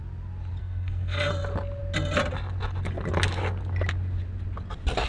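Small circuit board and parts being handled on a workbench: a few short clicks and scrapes over a steady low hum.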